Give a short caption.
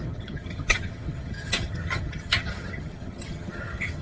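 Pieces of raw lamb being dropped one at a time into a large pot of steaming water, making scattered splashes and clicks over a steady low rumble.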